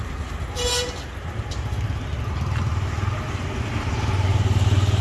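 Street traffic: vehicle engines running close by with a low rumble that grows louder about four seconds in, and a short horn toot about a second in.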